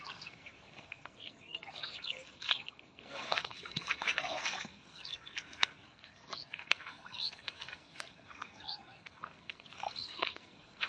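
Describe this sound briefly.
Footsteps sloshing and splashing irregularly through shallow water and wet weeds as a person wades.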